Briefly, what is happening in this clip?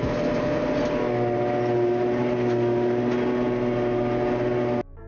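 Self-propelled forage harvester running steadily while harvesting grass for silage, heard inside the cab: a loud engine and driveline hum with several steady held tones.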